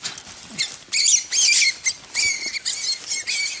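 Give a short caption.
A wild rabbit squealing in distress as a lurcher catches it.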